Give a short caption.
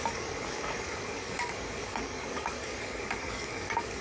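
Metal spatulas clacking against a large flat pan while stir-frying pad thai noodles and scrambling eggs, over a steady background hiss.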